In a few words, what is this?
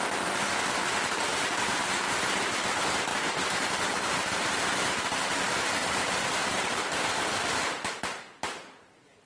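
firecrackers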